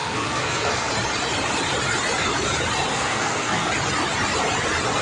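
Muddy floodwater rushing and pouring down like a waterfall, a steady, even rush of water noise.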